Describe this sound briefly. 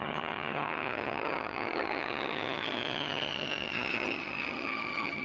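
Boeing B-52H Stratofortress's eight TF33 turbofan engines on a low flypast: a loud jet roar with a high whine that falls steadily in pitch as the bomber passes and draws away.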